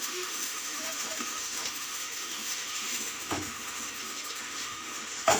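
Steady sizzle of paneer cubes frying in hot ghee in a pan. A metal spatula knocks twice against the pan in the second half, the second knock louder, as the paneer is tipped onto a steel plate.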